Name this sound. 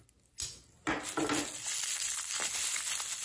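bubble wrap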